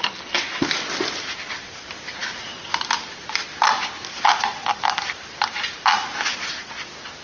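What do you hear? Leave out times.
Irregular small metal clicks and scrapes from a hydroboost's push rod, return spring and star-shaped retainer being handled and pushed into the booster by gloved hands, with some glove rustling.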